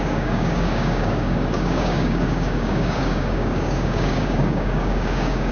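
Iberica DG 60 die-cutting machine running, a steady mechanical clatter with a rhythm that repeats over and over.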